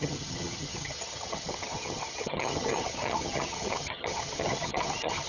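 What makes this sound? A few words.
blaster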